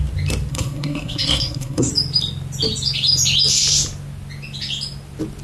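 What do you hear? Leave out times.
A caged European goldfinch twittering in short, high chirps, with several dull thumps as it flutters close to the microphone.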